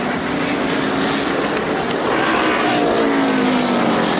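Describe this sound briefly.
Several NASCAR stock cars' V8 engines running hard on the circuit, their pitch rising and falling as one car after another passes and works through the corners.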